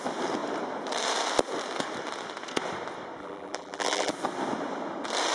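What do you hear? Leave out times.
Aerial firework shells bursting in a display.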